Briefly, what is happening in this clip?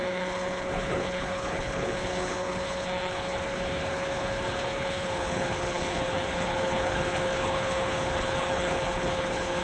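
The electric motors and propellers of an FPV aircraft, heard through its onboard camera's microphone.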